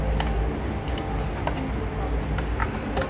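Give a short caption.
Light, irregular clicks and taps of fingers handling wires and small components inside an opened Dell 990 mini desktop power supply, over a low steady background hum.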